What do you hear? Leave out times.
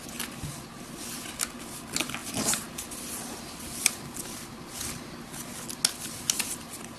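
A square of origami paper being folded and creased by hand: irregular rustling and crinkling, with many short crisp clicks as the folds are pressed flat.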